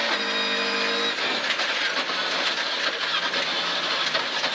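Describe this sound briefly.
Volvo 940 rally car's engine pulling hard in fourth gear, heard inside the cabin.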